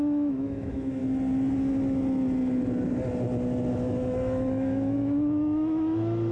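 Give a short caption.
BMW S1000RR's inline-four engine held at high revs under hard riding, heard from the bike itself together with wind rush. The engine note swells and sags slowly as the bike accelerates and slows, with a few short steps where it changes gear.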